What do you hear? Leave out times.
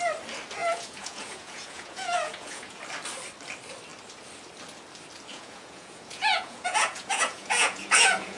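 Pug puppy whining and yelping.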